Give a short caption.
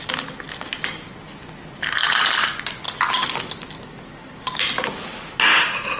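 Frozen blueberries tipped from a small bowl into a wooden bowl, rattling in as a dense burst, among light clinks of dishes.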